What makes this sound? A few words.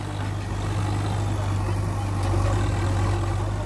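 engine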